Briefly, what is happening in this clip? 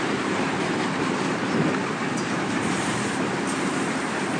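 Sawmill log-handling machinery running: a steady mechanical din with a low hum, clatter and a few sharp knocks.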